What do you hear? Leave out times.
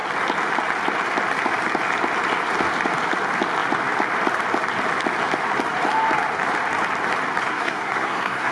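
Concert audience applauding steadily for the band, with a few brief calls from the crowd standing out above the clapping.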